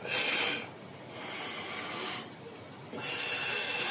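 A man breathing hard through a set of dumbbell biceps curls, blowing out on the lift and breathing in on the way down. There are three heavy breaths: a short loud one, a longer, softer one, then a long loud one near the end.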